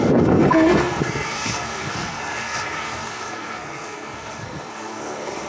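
Steam train on the line: a loud burst with a short pitched note about half a second in, then a steady running noise.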